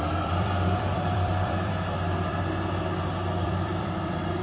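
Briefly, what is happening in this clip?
Diesel engine of a 2015 Cat 563C wheeled feller buncher running steadily with an even low hum.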